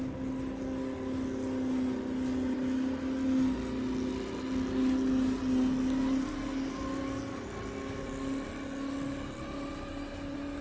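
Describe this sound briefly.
Electric motor and gear drivetrain of a 1/8 scale Double Eagle Defender RC truck whining steadily as it drives over a dirt and leaf trail.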